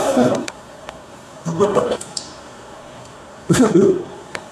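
A man's wordless vocal noises, a few short groan- or gasp-like sounds with wavering pitch at the start, about two seconds in and near the end, with faint clicks between them.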